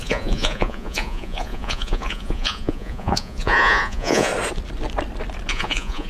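Close-miked eating sounds: wet chewing and lip smacking, with many sharp little mouth clicks as pieces of hot pot food are bitten and chewed, and a longer, louder slurp about three and a half seconds in.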